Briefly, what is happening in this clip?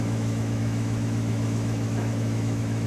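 Steady low electrical or mechanical hum with a faint even hiss: room tone.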